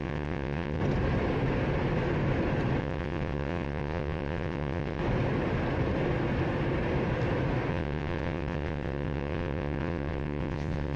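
Steady low rumble of a moving road vehicle with even road noise and a faint engine hum.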